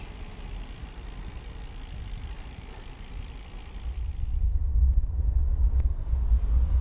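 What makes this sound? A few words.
wind noise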